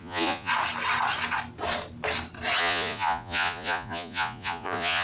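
Wooden spoon stirring dry powders (cocoa, cornflour, sugar, rice flour) in a non-stick kadhai, scraping and brushing across the pan's base in quick, uneven strokes, about two or three a second.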